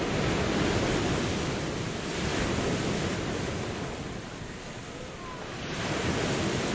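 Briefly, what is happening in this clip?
Waves washing onto a beach.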